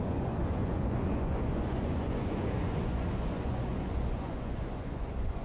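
Ocean surf washing onto a sandy beach in a steady rush, with wind rumbling on the microphone.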